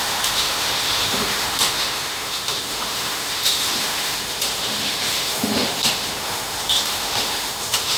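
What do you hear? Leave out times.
Isan sausages deep-frying in a wok of hot oil: a steady sizzle.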